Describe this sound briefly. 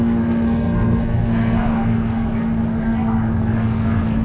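A motorboat engine running steadily on the water, a low even hum that neither rises nor falls, with scattered voices of people on the beach behind it.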